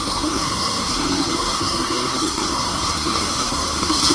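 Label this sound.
background noise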